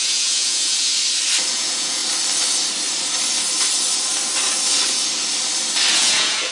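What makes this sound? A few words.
gas torch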